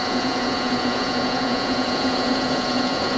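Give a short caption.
Milling machine spindle turning a face mill over a steel workpiece as the table traverses back, the cutter lightly skimming the part on the return pass.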